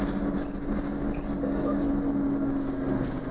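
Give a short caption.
Dennis Enviro 200 single-deck bus heard from inside the saloon while moving: its diesel engine and drivetrain give a steady droning note over a low rumble and road noise.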